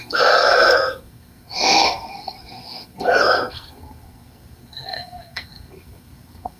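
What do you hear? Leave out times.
A person sipping and tasting beer with short breathy puffs.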